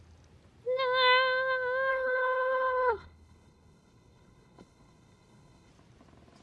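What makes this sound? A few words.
cat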